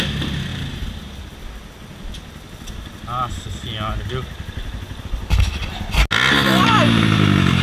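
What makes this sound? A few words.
motorcycle engine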